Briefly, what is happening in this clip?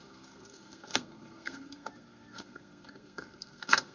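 Adhesive tape being peeled off a laptop's plastic display frame.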